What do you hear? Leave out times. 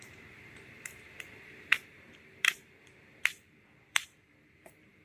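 Small screwdriver and plastic airsoft-pistol parts clicking and tapping as a screw is driven in by hand.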